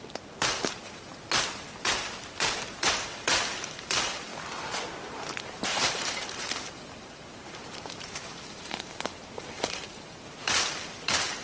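A blade chopping into brush branches: a run of about eight sharp strikes roughly two a second, a quieter pause with a few light sounds, then five more strikes near the end.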